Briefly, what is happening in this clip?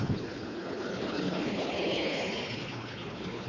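Street traffic: a city bus's engine running close by with a steady low hum as it pulls away.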